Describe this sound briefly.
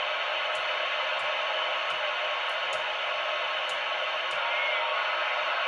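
Static from a Realistic TRC-474 CB radio's speaker.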